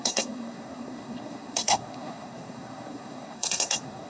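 Computer mouse clicking: a double click about a quarter second in, another just before two seconds, and a quick run of four or five clicks near the end.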